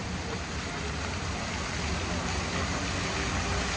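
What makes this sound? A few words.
fountain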